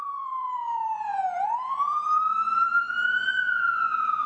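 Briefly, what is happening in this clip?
Emergency vehicle siren in a slow wail.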